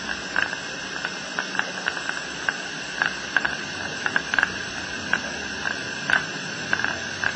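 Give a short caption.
A steady hiss with a faint high whine, broken by frequent short irregular clicks and crackles.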